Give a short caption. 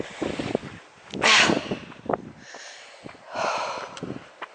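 A walker's breathing close to the microphone.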